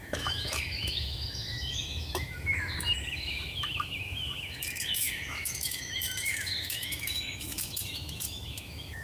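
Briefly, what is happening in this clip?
Wild birds chirping and calling, many short quick chirps overlapping, over a low steady background noise.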